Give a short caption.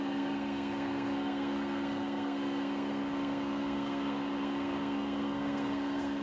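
Airbus A320 turbofan engines at climb power, heard inside the cabin: a steady drone with a strong low hum and a spread of fainter steady whines over a rush of air.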